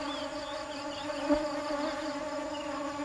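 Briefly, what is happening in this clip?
Honeybees buzzing: a steady, unbroken low drone of wingbeats.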